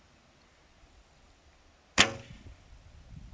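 A heavy-draw wooden bow shot once, about one and a half seconds in: a single sharp release of the string with a short ringing decay.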